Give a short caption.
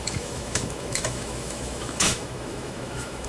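Irregular sharp plastic clicks and snaps as a screwdriver pries the HP Pavilion DV6 laptop's top panel away from its base.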